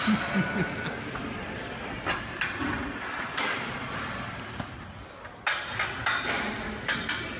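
Metal clanks and knocks from a plate-loaded seated calf raise machine and its weight plates as a lifter sets up on it: two knocks a few seconds in, then a louder run of four or five clanks in the last two seconds, over the noise of a busy gym.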